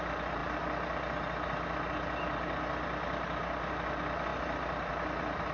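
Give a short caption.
Steady mechanical drone with several held hum tones, like an idling heavy engine.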